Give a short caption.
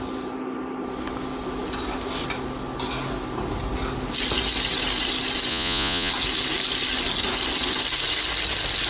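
Water running steadily from a kitchen tap into a sink.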